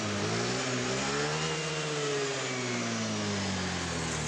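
Honda Air Blade scooter's single-cylinder fuel-injected engine revved with the throttle: it climbs in pitch for about a second and a half, then falls back slowly toward idle. It picks up cleanly without bogging or stalling, now that the faulty oxygen sensor, which read over 2 V and leaned the mixture, has been replaced.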